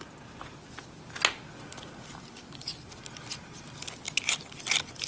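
A small screwdriver turning screws out of an Abus oval padlock's body: faint scratchy metal clicks, one about one and a half seconds in, then a quicker run of them in the last second and a half.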